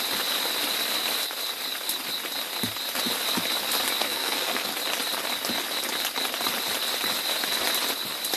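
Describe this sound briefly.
Steady rain pattering on the lake surface and rocks, with a continuous high-pitched trilling chorus of small calling animals.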